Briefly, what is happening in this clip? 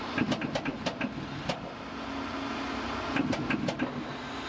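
Pneumatic internal pipeline welding clamp being cycled.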